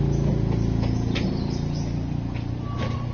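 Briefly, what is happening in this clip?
A motor vehicle's engine passing by.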